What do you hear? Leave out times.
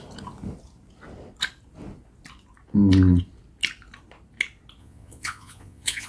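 Close-up mouth sounds of jawbreaker candy being chewed and sucked.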